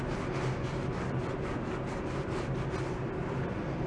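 Cloth rag rubbing over a glued, clamped wooden drum shell, wiping away glue: soft, steady rubbing over a low hum.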